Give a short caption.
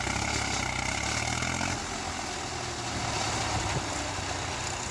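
Swaraj tractor's diesel engine revving hard and easing back, over and over, its pitch rising and falling, as it strains to pull a loaded trailer out of loose sand.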